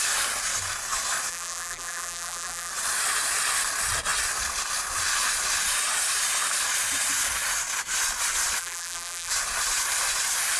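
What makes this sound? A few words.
plastering float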